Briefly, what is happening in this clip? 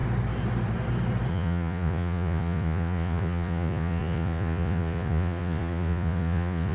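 Wooden graphite pencil sketching on paper, faint scratching strokes, over a steady low hum.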